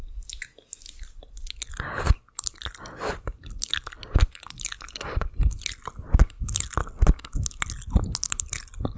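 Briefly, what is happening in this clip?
Close-up wet mouth sounds and tongue licking on a Blue Yeti microphone: a dense, irregular run of wet clicks and smacks.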